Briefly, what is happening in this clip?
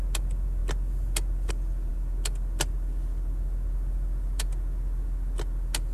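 Infiniti G37's 3.7-litre V6 idling as a steady low hum, with about ten sharp, irregular clicks from the opened-up shifter assembly as the lever is moved between positions and its microswitches and detents click.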